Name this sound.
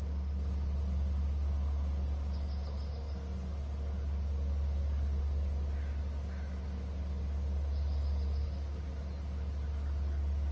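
rumble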